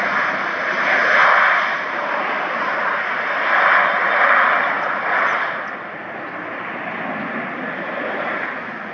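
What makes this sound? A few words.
airplane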